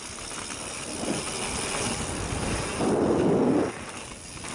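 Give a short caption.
Mountain bike riding fast down a dirt singletrack: wind rushes over the microphone in swells, with tyre noise on dirt and the bike clattering and knocking over bumps.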